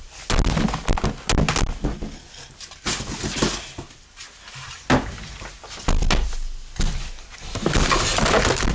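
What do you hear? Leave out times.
Irregular knocks, thumps and clattering close to the microphone.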